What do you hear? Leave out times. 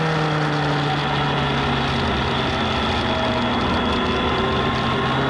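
Yamaha Fazer 1000 (FZ1) inline-four engine heard onboard at speed, its revs falling off and climbing again several times as the rider brakes, changes gear and accelerates, over steady wind noise.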